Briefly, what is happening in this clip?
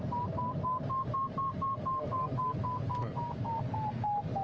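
Glider's audio variometer beeping rapidly.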